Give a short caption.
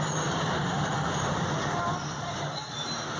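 Busy railway platform noise heard from a passenger coach's doorway: a crowd's voices and the shuffle of passengers climbing aboard with bags, over a faint steady hum from the stopped train.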